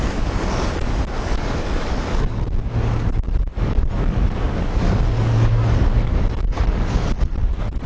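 Strong wind buffeting the microphone in uneven gusts, over the wash of surf on a beach.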